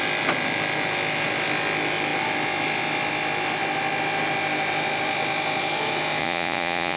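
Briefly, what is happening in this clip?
An automatic egg washer's 12-volt DC pump running with a steady hum, its water jets spraying over the conveyor's brushes.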